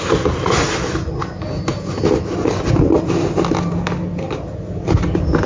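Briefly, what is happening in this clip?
Calendar paper rustling and crinkling in irregular bursts as hands handle a large sheet and join its glued edges together.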